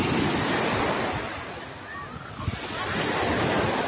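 Small sea waves breaking and washing up a sandy beach, the surf swelling twice.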